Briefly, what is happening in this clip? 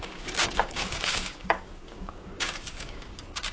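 A knife cutting through a toasted rye-bread sandwich and aluminium foil crinkling under it, in irregular scratchy bursts.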